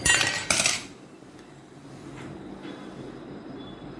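Hard objects clattering as they are handled on a tabletop: two sharp knocks in quick succession in the first second, then a few faint handling clicks.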